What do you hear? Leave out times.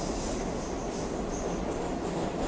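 Running noise of an 81-760/761 'Oka' metro train heard from inside the passenger car: a steady rumble of wheels and traction gear, with occasional clacks as the wheels pass over rail joints.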